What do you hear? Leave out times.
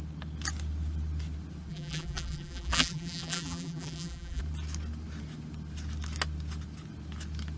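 Origami paper being folded and creased by hand: scattered light crinkles, rustles and soft clicks of the paper.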